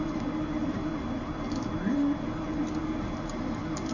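Small sharp clicks and crackles of 3D-printed plastic support material being snapped and picked away by hand from a single-print adjustable wrench, heard about halfway through and again near the end. A steady low hum runs underneath.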